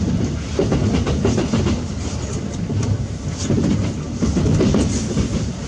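Running noise of an E353 series limited express heard inside the passenger car: a steady wheel-on-rail rumble with irregular clicks as the wheels cross rail joints and points.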